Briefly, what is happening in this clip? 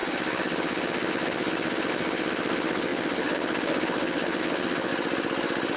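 A small engine running steadily without a break.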